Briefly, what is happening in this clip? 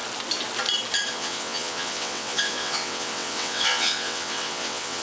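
A fork and spoon scraping, stirring and clinking inside a stainless-steel saucepan, in scattered short strokes over a steady hiss.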